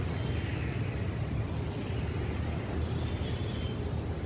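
Steady rumble of street traffic, with motor scooters and auto-rickshaws passing on the road.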